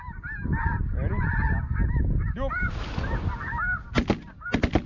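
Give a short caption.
Speck (white-fronted goose) calling: a rapid, continuous string of high yelps over low wind rumble.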